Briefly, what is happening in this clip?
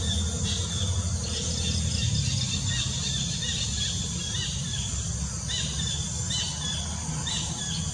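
Collared kingfisher calling.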